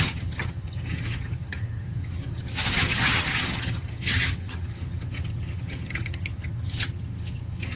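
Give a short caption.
Rustling and crinkling in several separate bursts as handfuls of toppings and shredded cheese are scattered over a pizza on baking paper, over a steady low hum.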